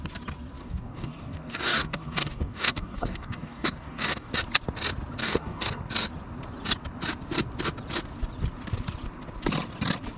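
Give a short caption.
Plywood bed panels and a metal hinge strip being handled and fitted: irregular knocks, taps and scrapes of wood and metal.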